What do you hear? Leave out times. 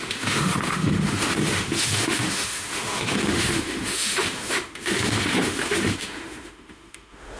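A utility knife cutting open a cardboard shipping box, with scraping and rustling of the cardboard and packaging in several long stretches broken by short pauses.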